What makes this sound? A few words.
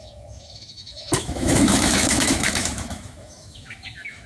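pigeon wings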